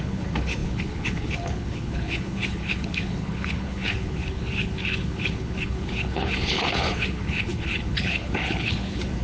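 Close-miked eating sounds of a man spooning and chewing shaved ice: a long run of small wet mouth clicks and smacks, with one louder, rough scrape or crunch about seven seconds in, over a steady low hum.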